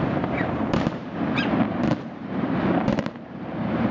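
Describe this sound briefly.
Aerial fireworks display.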